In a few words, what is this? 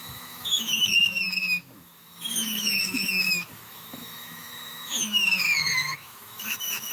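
rotary tool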